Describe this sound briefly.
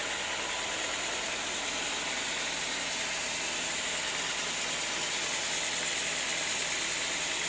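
Band sawmill running: a steady machine drone with hiss.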